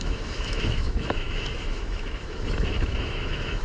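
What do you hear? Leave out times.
Wind buffeting the microphone in a steady rumble over choppy open water, with water splashing and slapping around a kayak as it is paddled.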